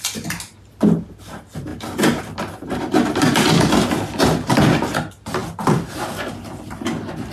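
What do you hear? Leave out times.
Cardboard shipping box being opened by hand: scissors cutting through packing tape, cardboard scraping and rustling, and the flaps pulled open, with scattered knocks of the box being handled.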